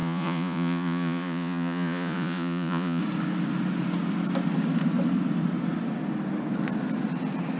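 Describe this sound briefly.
Steady low hum of a motor vehicle engine.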